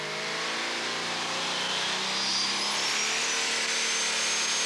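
Modified pulling tractor's engine running hard under load as it hauls the sled, a steady drone with a faint high whine rising from about halfway through.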